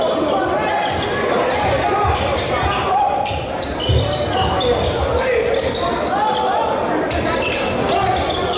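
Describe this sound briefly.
Basketball bouncing on a hardwood gym floor, with players' feet thudding, under steady crowd chatter echoing in a large gym.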